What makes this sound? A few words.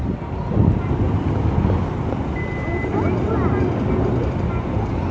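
truck beeper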